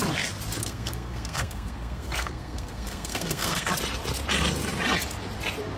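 Two dogs tussling: short scuffing sounds and a few brief dog grunts over a steady low rumble, as a small terrier tugs at a large black dog.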